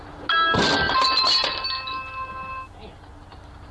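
A sudden crash about half a second in. Clear ringing, chiming tones fade out over about two seconds after it.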